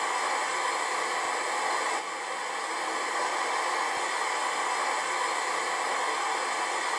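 Steady, loud rushing noise with faint steady tones in it, the audio of a video clip playing back from the editing timeline.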